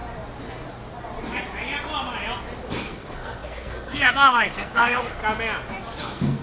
南門市場, Taoyuan Dist., Taoyuan City - Walking through traditional markets
Walking through traditional markets, Traffic sound